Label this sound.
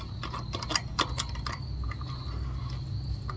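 bike axle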